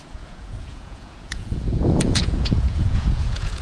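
Low wind rumble on the microphone, building about halfway through and loudest in the second half. A few small, sharp clicks come around the middle as the GoPro Hero 9 camera is handled.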